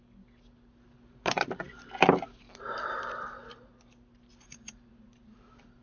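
Small objects being handled: a quick cluster of sharp clicks and rattles about one and a half seconds in, then about a second of soft rubbing, and two faint clicks a little later.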